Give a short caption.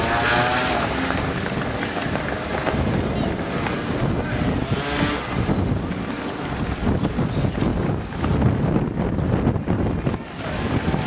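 Footfalls of a large pack of runners on asphalt, mixed with bystanders' voices and a low wind rumble on the microphone.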